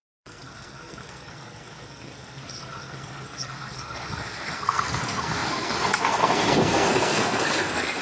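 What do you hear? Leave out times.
Train running on the rails, in separate clips.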